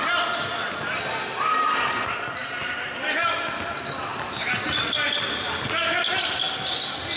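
Basketball dribbled on a hardwood court, the bounces echoing in a large gym, with players' voices in the background.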